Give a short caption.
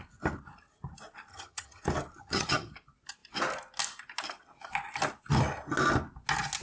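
Needle-nose pliers and gloved hands working plastic wire-harness clips off a headlight's metal projector bracket and heat sinks: irregular clicks, clinks and rattles of metal and plastic parts.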